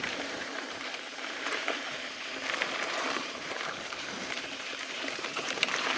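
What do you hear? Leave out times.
Mountain bike rolling along a dirt trail: tyres crunching on gravel with the bike rattling and clicking over bumps.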